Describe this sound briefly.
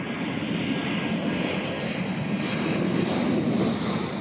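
Boeing 737-800's CFM56-7B turbofan engines running at taxi power as the jet taxis, a steady jet rush with a faint high whine.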